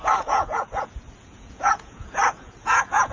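Sulphur-crested cockatoo imitating a dog's bark: about nine short, loud barks in quick clusters of two or three.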